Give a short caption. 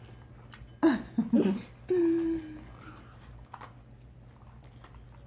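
A child chewing a soft gummy candy.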